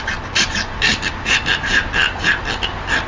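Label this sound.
chew toy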